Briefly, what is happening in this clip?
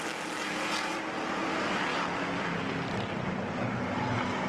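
A pack of Pro Truck race trucks running at race speed, loud and continuous, their engine pitch rising and falling as they come past and move away.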